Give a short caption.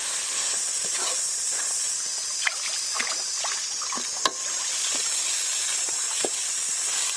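Stir-fry of chicken liver, heart and morning glory sizzling steadily in a hot wok. A metal ladle scrapes and clanks against the wok at irregular intervals.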